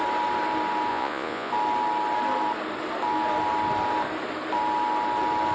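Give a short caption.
Smartphone sounding a cell-broadcast 'Emergency alert: Extreme' test alarm. Two high tones sound together in a repeating on-off pattern.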